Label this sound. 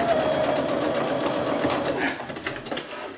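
sewing machine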